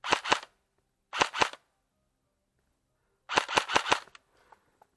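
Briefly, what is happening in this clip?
Airsoft gun firing in short rapid bursts of sharp pops, about a dozen bursts of several shots each with a few single shots among them and brief pauses in between.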